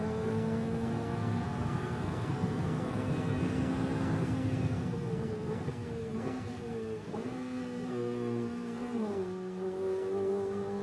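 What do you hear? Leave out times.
Ferrari 488 Challenge Evo's twin-turbo V8 race engine heard from inside the cockpit while lapping at speed. The engine note climbs steadily under acceleration and drops abruptly at each gearshift, many times over.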